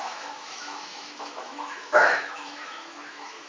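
A weightlifter's short, forceful exhale through the mouth, once about two seconds in, as he presses a barbell off his chest on a floor press. Between breaths only a faint low hum.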